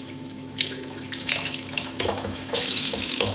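Kitchen tap running into the sink while a cleaned rapa whelk is rinsed under the stream by a gloved hand, with a few light knocks of handling. The splashing grows louder about two and a half seconds in as the hand moves into the stream.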